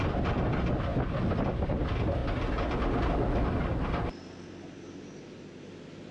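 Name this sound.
4WD vehicle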